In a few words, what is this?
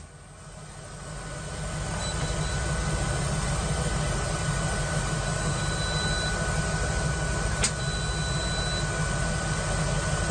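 washing machine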